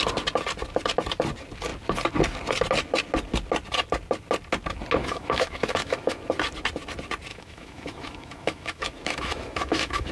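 Powdered tile grout being mixed with a little water in a plastic bowl: quick, irregular scratching and tapping against the bowl, easing off for a moment about two-thirds of the way through.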